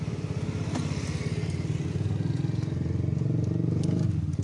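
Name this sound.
motorcycle engine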